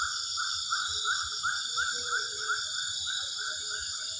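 Evening chorus of insects: a steady high-pitched buzz, with a short rising chirp repeated about three times a second.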